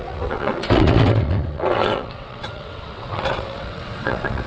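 Knocks and rustling as food containers are handled while lunch is got out, with one heavier clatter about half a second in, over a faint steady hum.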